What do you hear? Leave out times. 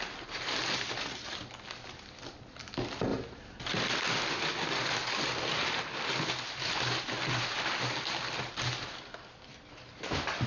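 White tissue paper rustling and crinkling as it is pulled out of a cardboard box, in several spells.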